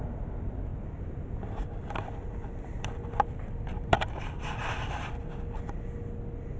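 Camera handling noise: a few sharp clicks and a short rustling scrape between about one and a half and five seconds in, over a steady low hum.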